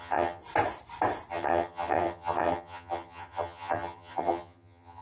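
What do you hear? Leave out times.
Wooden rolling pin rolling momo dough out thin on a wooden board, in quick back-and-forth strokes. The strokes come in three runs.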